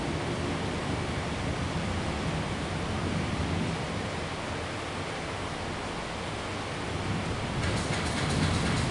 Rende 2nd Rd., Bade Dist. - thunderstorm
Thunderstorms, The sound of woodworking construction
Zoom H2n MS+XY+ Spatial audio
Taoyuan City, Taiwan, 6 July 2017